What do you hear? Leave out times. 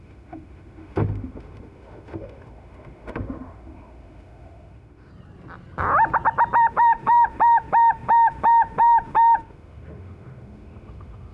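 Zebra dove (silver perkutut) cooing.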